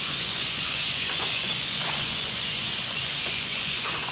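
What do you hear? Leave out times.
Steady high-pitched insect drone, with scattered light clicks and taps as puris are handled on stainless steel plates.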